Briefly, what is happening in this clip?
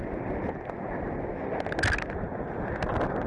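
Sea water splashing and churning around a kayak in choppy waves, with wind rumbling on the microphone. Scattered sharp ticks run through it.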